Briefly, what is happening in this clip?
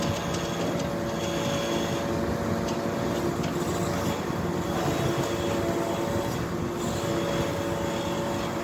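A heavy truck's diesel engine running steadily at a constant speed, driving the hydraulics of its truck-mounted knuckle-boom crane while the crane works.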